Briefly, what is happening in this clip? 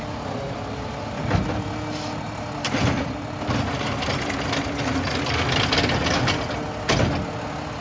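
Garbage truck's diesel engine running with a hydraulic whine that rises and falls as its automated side-loading arm lifts, dumps and sets down recycling carts, with sharp clunks of the carts.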